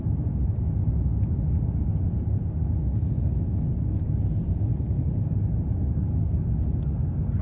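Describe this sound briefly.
Steady low rumble of an Airbus A350-900 cabin in the climb after takeoff: its Rolls-Royce Trent XWB engines and the airflow over the fuselage, heard from a window seat.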